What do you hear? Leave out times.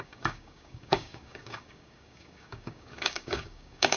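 Homemade slime being worked by hand.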